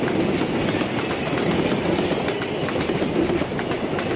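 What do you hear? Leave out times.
A freight train hauled by an EF210 electric locomotive passes close by. Its container wagons' wheels clatter steadily over the track.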